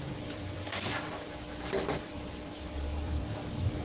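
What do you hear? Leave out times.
Sheet-metal top cover of a power amplifier being set on its chassis and screwed down: scattered clicks and knocks of metal and a screwdriver, with a few sharper knocks among them.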